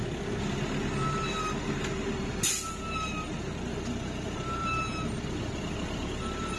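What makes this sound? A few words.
land train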